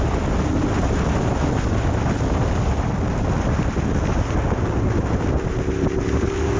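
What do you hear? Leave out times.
Motorcycle engine running at a steady cruise, with heavy wind noise on the microphone.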